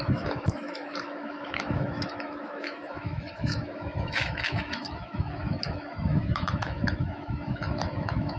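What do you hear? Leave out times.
Slate pencil pieces being bitten and chewed close to the microphone: irregular sharp crunches and crackles.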